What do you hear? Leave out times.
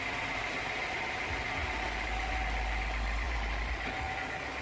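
Horizontal band sawmill running with a steady drone and high whine; early on its blade is sawing through a teak log.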